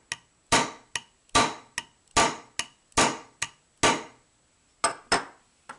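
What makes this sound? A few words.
hammering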